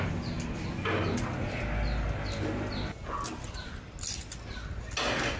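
Shell of a hard-boiled egg being cracked and peeled off by hand, with a louder crackle about half a second in and a longer one near the end. Birds chirp repeatedly in the background.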